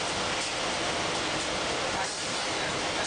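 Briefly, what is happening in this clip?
Facial tissue production line running: a steady mechanical din from the folding machine and conveyor, with a faint hum and a few soft knocks.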